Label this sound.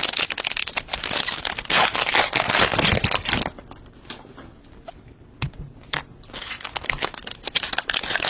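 card pack wrapper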